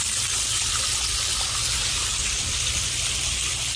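Steady rushing background noise with a low rumble underneath, and no distinct events.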